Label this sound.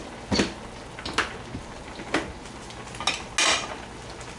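kitchen tap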